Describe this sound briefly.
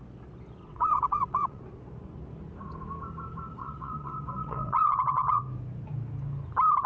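Zebra dove (perkutut) cooing loudly.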